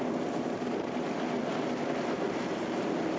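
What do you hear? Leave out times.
Small open motorboat under way: its engine runs with a steady hum while the hull pushes through choppy water, spray rushing along the side with a few louder splashes, and wind buffeting the microphone.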